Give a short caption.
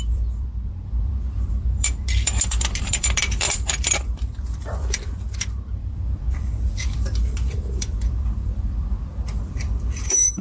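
Steel parts of a brake caliper piston rewind tool kit clinking and rattling as they are handled: the threaded winder tool and adaptor plates knocking against each other and the case. The clinks come in several short clusters.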